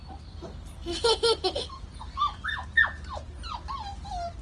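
A toddler giggling in a short burst about a second in, followed by a run of short, high squeaks that each fall steeply in pitch, the loudest about three seconds in.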